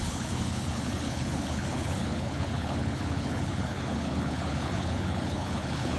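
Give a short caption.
Terex RH170 front shovel mining excavator running steadily while it digs into the face: a deep, even engine drone that holds a constant level throughout.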